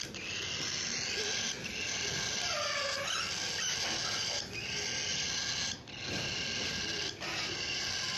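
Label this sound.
cockatiel chick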